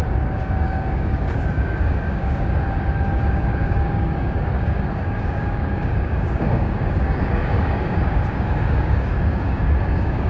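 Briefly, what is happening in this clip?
JR West suburban electric train running at speed, heard from the driver's cab: a steady rumble of wheels on rails, with a whine that climbs slowly in pitch.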